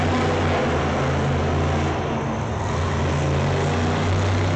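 Monster truck's supercharged V8 engine running loud, its low drone shifting a little in pitch as the throttle changes.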